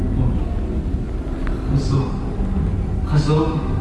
dortmund, phoenix halle, ausstellung hardware medienkunstverein
in grosser ehemaliger industriehalle, medienkunstausstellung, gang durch verschiedene exponate
soundmap nrw
social ambiences/ listen to the people - in & outdoor nearfield recordings